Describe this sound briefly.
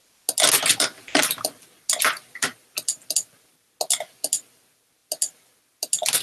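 Computer mouse and keyboard clicks while selecting faces in 3D software: irregular single and paired clicks.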